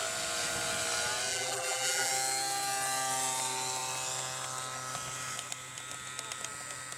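Electric motor and propeller of a 1/5-scale RC Fokker D.XXI model plane, a Skyshark 300 Lightning motor, running as the plane taxis on grass. It is a steady whine over a propeller hum, cutting in suddenly about half a second in, its pitch easing down a little over the next few seconds.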